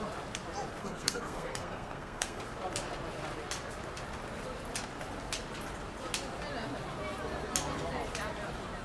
Xuchang St., Zhongzheng Dist. - Followed a blind
In the corner of the street, Followed a blind, The visually impaired person is practicing walking on city streets, Zoom H6 Ms + SENNHEISER ME67